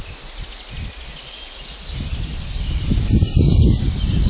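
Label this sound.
wind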